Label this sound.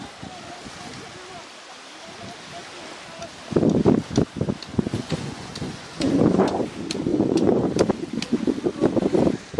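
wind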